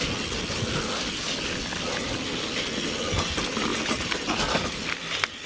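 Steady rush of wind on the microphone and tyre noise from a single-speed mountain bike being ridden on a dirt trail, with a few short knocks and rattles.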